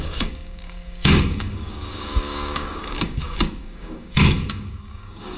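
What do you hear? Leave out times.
Fasteners being driven through an aluminium ceiling-edge profile.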